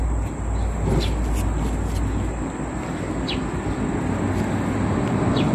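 Birds chirping a few short times over a steady high-pitched insect drone and a low rumble.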